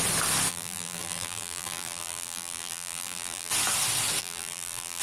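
Chicken karahi sizzling in a karahi (wok) as it is stirred and turned with a spatula: a steady frying hiss with a few faint clicks. This is the final bhuna stage, when the masala is fried down.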